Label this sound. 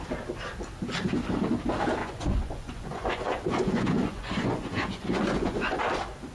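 dog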